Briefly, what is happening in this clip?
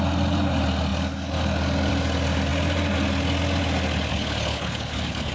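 Sonalika DI-50 RX tractor's diesel engine running steadily under load while driving a rotary tiller through dry soil.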